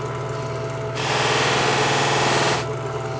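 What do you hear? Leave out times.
Bench buffer motor running with a steady hum while a straight razor blade is pressed against its spinning spiral-sewn buffing wheel, making a loud hissing rush.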